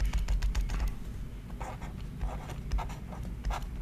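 Stylus on a drawing tablet: a run of short, irregular taps and scratches as a dashed outline and a handwritten label are drawn, over a low steady hum.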